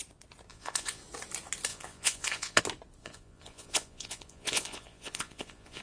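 Clear plastic packaging crinkling and crackling in irregular bursts as it is handled and opened by hand.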